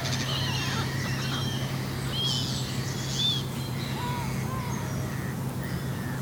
Léry, France - Seagulls
Seagulls are discussing on the pond, early morning.
Lery, France